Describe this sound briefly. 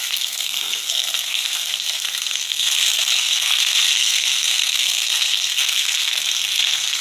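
Small boroli (barilius) fish sizzling steadily as they shallow-fry in hot mustard oil in a metal wok, with crackling pops and the occasional scrape of a spatula turning them.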